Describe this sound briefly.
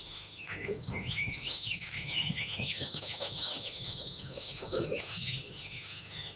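Small songbirds singing high, rapid trills over and over, with soft footsteps through grass.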